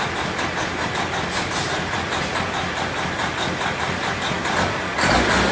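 Big diesel engine of a 2400-hp drag-racing semi-truck idling with a steady low pulse at the starting line, then opened up to full throttle about five seconds in, going suddenly louder as it pours out black smoke for the launch.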